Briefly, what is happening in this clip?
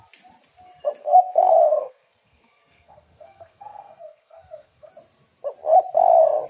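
Spotted dove (tekukur) cooing.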